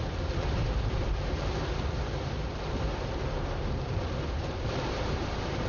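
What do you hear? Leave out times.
Heavy rain drumming on a car's windshield and roof, heard from inside the moving car.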